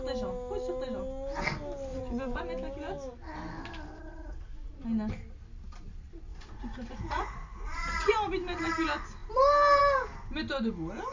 Quartier des Bruyères, Ottignies-Louvain-la-Neuve, Belgique - Escalpade school
Escalpade school is a place intended for children who have intellectual disability, learning disability and physical deficiency. This school do Bobath NDT re-education (Neuro Developpemental Treatment).
This recording is a course. A professor explains where to wear socks and panties. She shows the wrong places : on the hands, on the head, in aim children physically understand the place is wrong.
Ottignies-Louvain-la-Neuve, Belgium